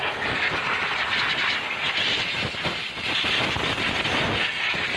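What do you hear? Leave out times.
Compressed air blasting over the rear drum brake shoes and backing plate, a loud steady hissing rush with some crackle.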